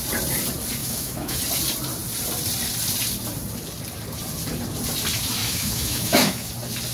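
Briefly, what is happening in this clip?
A steady hiss of water from a hose spraying over pigs and the wet concrete floor of their pen.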